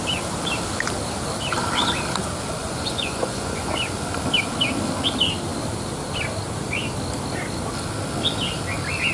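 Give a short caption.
Red-whiskered bulbuls calling faintly.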